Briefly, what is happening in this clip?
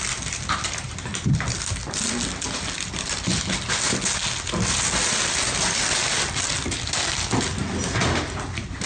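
Irregular rustling and crinkling of pads and bedding as Maltese puppies scramble and play on them, with a few soft thumps.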